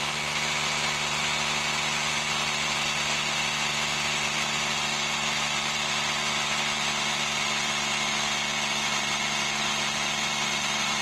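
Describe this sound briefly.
Battery power tool's electric motor running steadily at one constant pitch, with no hammering blows.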